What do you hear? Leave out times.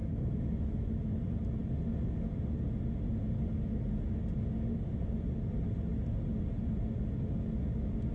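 Goodman gas furnace running at low fire, its burners and draft inducer motor making a steady low rumble with a constant hum.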